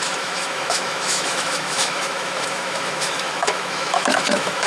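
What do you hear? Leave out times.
Scattered plastic clicks and knocks from an air filter being seated in the air box and the box lid and intake hose being fitted back on, some in quick clusters, over a faint steady hum.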